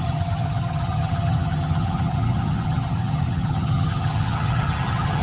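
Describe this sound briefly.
LS1 5.7-litre V8 idling with a ticking, knocking noise in its running. The owner cannot tell whether it is a lifter tick or a spun bearing.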